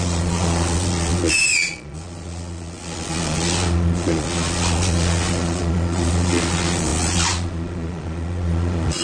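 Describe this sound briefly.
About five short hissing bursts from a pressurised jet worked over a transmission case.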